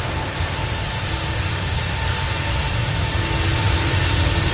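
Airbus A350's Rolls-Royce Trent XWB turbofan engines running as the airliner rolls along the runway: a steady low rumble and roar with a faint whine, growing louder toward the end.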